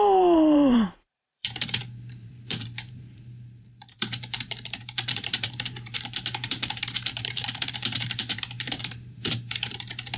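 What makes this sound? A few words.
keyboard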